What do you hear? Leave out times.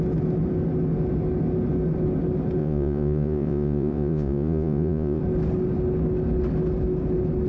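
Airbus A320 cabin noise while taxiing, heard from a window seat over the wing: the jet engines run at taxi power with a steady drone and one constant hum, with a few faint clicks.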